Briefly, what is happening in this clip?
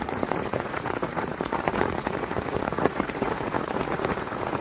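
Heavy rain falling, a dense, steady patter of drops.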